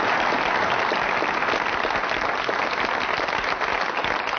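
Studio audience applauding at the end of a television talk show, the clapping dense and steady and easing off slowly.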